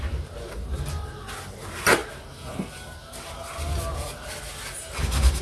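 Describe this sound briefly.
Tissue rubbing over a laptop's copper heat-pipe heatsink, wiping off the old thermal paste.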